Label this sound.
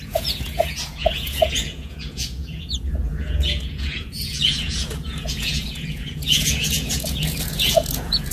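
chicks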